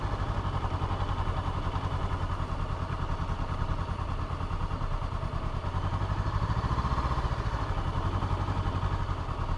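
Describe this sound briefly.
Honda CBR500R's parallel-twin engine running at low speed.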